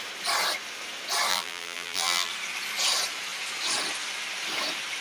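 Boring bar of a hydraulic boring machine cutting a large bore in a heavy metal frame. The cutter gives a scraping burst a little more than once a second, very regular, over a steady hiss of cutting and machine noise.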